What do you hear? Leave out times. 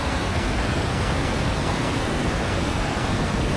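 Waterfall pouring: a loud, steady rush of falling water.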